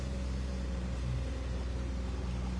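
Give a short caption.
Outboard motor running steadily as the boat moves under way, with water rushing in the wake.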